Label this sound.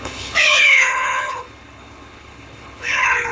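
cat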